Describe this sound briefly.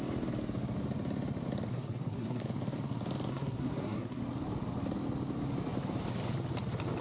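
Motorcycle engine running steadily at an even, low pitch, heard from on the bike.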